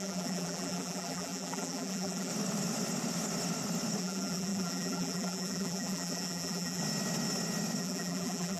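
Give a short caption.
Erickson S-64 Aircrane heavy-lift helicopter running steadily, its twin turbine engines and rotor giving a constant noise with steady high whining tones over it.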